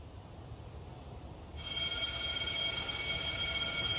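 A low rumble, then a sudden, steady high ringing tone with many overtones about two seconds in, held until near the end.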